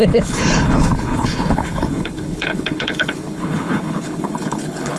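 A few handling knocks at the start, then a quick run of about eight sharp clicks a little over two seconds in.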